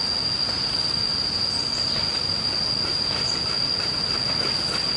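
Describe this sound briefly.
Insects droning in one steady, unbroken high-pitched whine.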